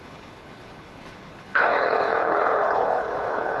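Neopixel lightsaber, driven by a Proffieboard sound board, igniting with a sudden ignition sound from its speaker a little under two seconds in. It then settles into a steady hum made of several tones.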